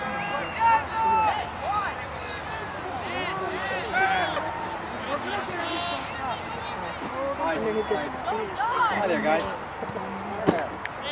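Indistinct shouts and calls from players and spectators across an open soccer field throughout, with the thud of a soccer ball being kicked sharply near the end.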